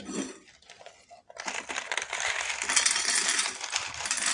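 Dry kidney beans, pasta, peanuts and chickpeas poured from a plastic tray into a metal bowl, a dense clatter of many small hard pieces. It starts about one and a half seconds in and carries on nearly to the end.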